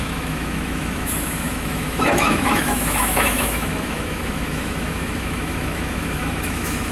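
JCB 3DX backhoe loader's diesel engine running steadily. About two seconds in, a clatter of knocks and scraping lasts about a second and a half.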